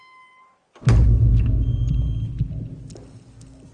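A short, high squeak-like tone falling slightly in pitch, then about a second in a sudden loud, deep thud whose rumble dies away over a couple of seconds.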